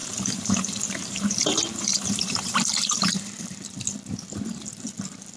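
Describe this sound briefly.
A steel spatula stirring a pomfret and bottle-gourd curry in a black iron kadai, scraping and clinking irregularly against the pan while the curry sizzles.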